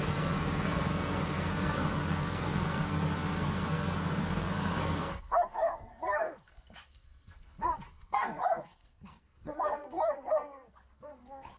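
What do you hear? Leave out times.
Case crawler dozer's diesel engine running steadily.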